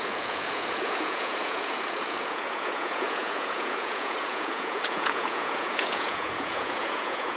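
Firehole River rushing steadily over a shallow, choppy riffle, with a few faint clicks about four and a half and five and a half seconds in.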